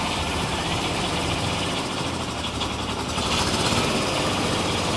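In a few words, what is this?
tractor engine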